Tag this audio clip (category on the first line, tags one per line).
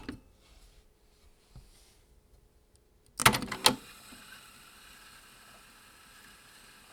Sound effects > Objects / House appliances
fast
deck
rewind
play
noises
cassette
mechanical
forward